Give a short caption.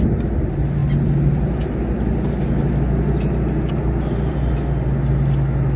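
Car engine idling, heard from inside the cabin: a steady low hum.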